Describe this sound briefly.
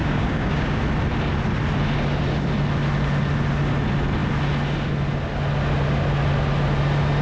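Motorcycle engine running at a steady cruise over a constant rush of wind and road noise.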